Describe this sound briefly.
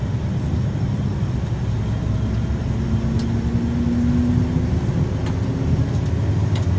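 Scania K340EB coach running on the road, heard from inside the passenger cabin: a steady low drone of engine and road noise.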